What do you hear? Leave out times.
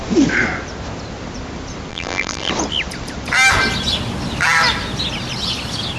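Domestic fowl calling: a few short squawks.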